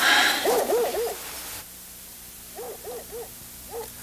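Owl hooting at night: two runs of three short hoots, about two seconds apart, then one more hoot near the end. A soft hiss fades out about two seconds in.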